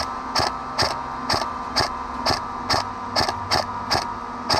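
Upgraded M4 airsoft electric gun (AEG) firing single shots on semi-auto: eleven sharp cracks at about two a second, a little uneven in spacing, over a steady faint hum.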